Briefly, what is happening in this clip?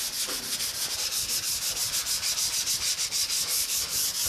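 Hand sanding primer on a steel truck door panel with 220-grit sandpaper, folded and on a foam sanding block: quick, steady back-and-forth scratching strokes.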